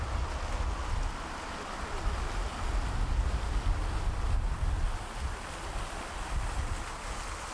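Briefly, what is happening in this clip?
Tram running along the track: a steady low rumble under an even hiss of wheels rolling on the rails.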